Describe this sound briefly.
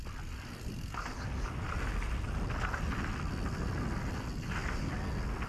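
Canyon Strive mountain bike riding down a dirt bike-park trail: wind rushing over the helmet or bike-mounted microphone, with tyre rumble and frequent short rattles and knocks as the bike goes over bumps.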